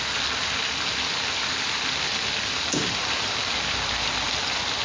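Chicken frames deep-frying in hot oil in a wok, a steady sizzle, with one sharp click about three seconds in.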